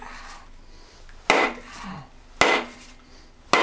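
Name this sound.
mallet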